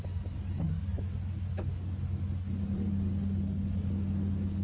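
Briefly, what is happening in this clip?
Steady low rumble.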